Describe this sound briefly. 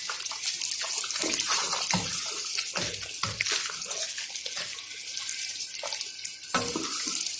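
Creamy chicken and mushroom sauce simmering in a pan with a steady hiss, broken by about ten short low thuds as a wooden spoon stirs through it.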